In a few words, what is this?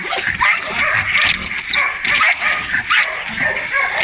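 dog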